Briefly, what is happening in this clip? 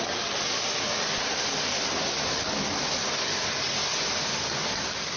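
Food sizzling and frying in pans over a high gas flame in a restaurant kitchen.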